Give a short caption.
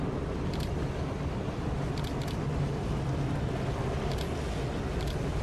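Steady low drone of a boat's engines, with wind buffeting the microphone and water rushing.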